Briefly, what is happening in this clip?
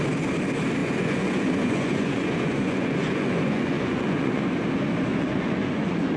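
An 81-765.4 'Moskva-2019' metro train at the platform.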